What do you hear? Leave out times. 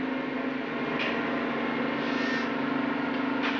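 Furniture-workshop noise: a machine hums steadily throughout.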